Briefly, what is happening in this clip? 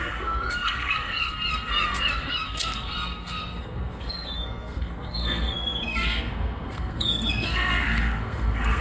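A gull calling.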